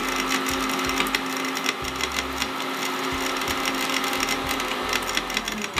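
Vidiem mixer grinder running at speed with whole dried turmeric in its small stainless-steel jar: a steady motor whine under a dense rattle of hard pieces hitting the blade and jar. Near the end the whine starts to fall in pitch as the motor is switched off and winds down.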